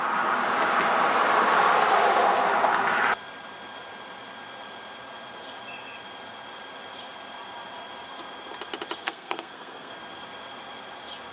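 Loud rushing noise of a passing vehicle, cut off abruptly about three and a half seconds in. Then a much quieter, steady city background hum with a thin high whine, and a short burst of clicking a little past the middle.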